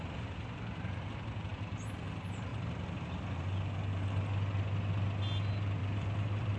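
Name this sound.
dump truck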